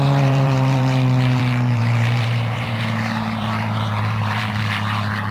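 Aerobatic biplane's piston engine and propeller droning loudly as it flies low past, the engine note sliding steadily lower in pitch as it goes by.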